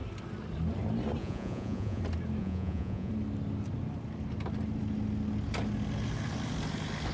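A vehicle engine running at low speed, its pitch and loudness rising briefly about half a second in. A sharp click comes a little past the middle.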